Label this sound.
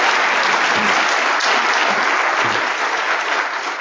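applause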